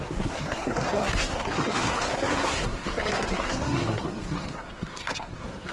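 Irregular splashing and sloshing in shallow river water as a dog wades about beside a hooked trout being drawn into the shallows.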